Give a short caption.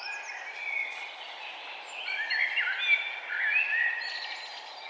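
Birds chirping and singing in repeated quick phrases over a steady background hiss.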